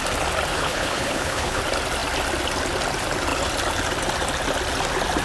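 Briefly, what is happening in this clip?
Small stone-lined brook running steadily over stones and low drops.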